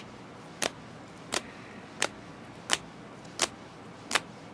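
Sharp plastic clicks, about one every 0.7 seconds and seven in all: rigid plastic top-loader card holders knocking together as a stack of trading cards is flipped through one card at a time.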